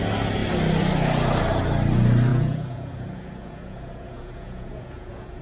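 A motor vehicle passing close by, its engine and tyres loud for about three seconds and rising slightly in pitch, then dropping away to a low background hum.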